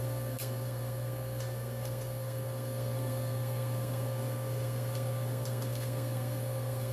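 Chest freezer running with a steady low hum. One light click about half a second in.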